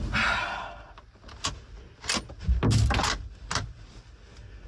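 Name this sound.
rifle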